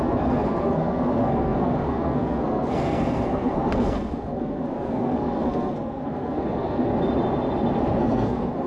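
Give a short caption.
Steady drone of road and engine noise inside the closed cabin of a moving Mahindra Thar.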